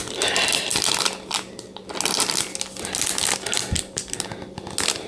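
A clear plastic packet crinkling as it is handled and moved about in the hands, in irregular crackly bursts.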